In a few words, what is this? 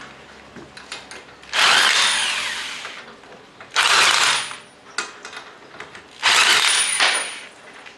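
impact wrench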